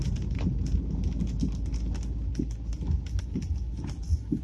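Raindrops hitting the roof and windscreen of a moving car, heard inside the cabin: irregular ticks over a steady low rumble of the engine and tyres on the wet road.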